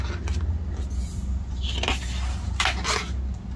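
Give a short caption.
Pages of a large photo book being turned and handled: scattered soft paper swishes and light taps.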